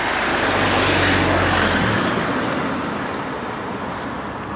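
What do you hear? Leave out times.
Steady low rumble of the Network Rail cable train's drum-carrying wagons creeping past below, with small birds chirping now and then.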